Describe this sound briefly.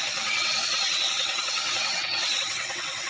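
Compressed-air spray gun with a cup hissing steadily as it sprays furniture polish.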